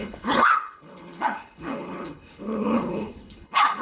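A puppy barking and growling in play over its toys, a string of short calls with the loudest a little under half a second in.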